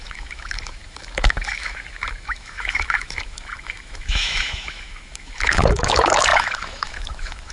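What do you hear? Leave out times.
Seawater lapping and sloshing against a waterproof action camera bobbing at the surface.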